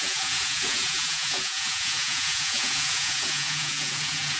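Chopped cabbage, chana dal and onions sizzling steadily in hot oil in a metal kadai as they are stirred with a wooden spatula.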